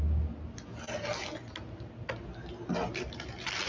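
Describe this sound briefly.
Thin plastic shopping bag crinkling and rustling in short bursts as it is handled.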